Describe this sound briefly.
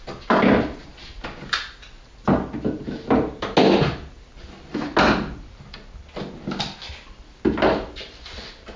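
Woodworking clamps being released from a freshly glued wooden boat rail and set down on the plywood deck.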